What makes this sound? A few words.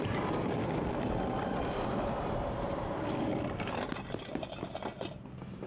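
scooter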